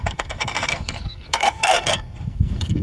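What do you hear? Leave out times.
Crockery and metal spoons clinking and knocking as they are sorted into a plastic basket.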